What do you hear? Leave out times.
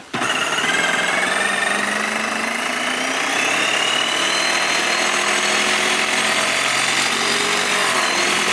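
Graco Magnum X5 airless sprayer's electric pump running as water is flushed through the spray gun into a bucket.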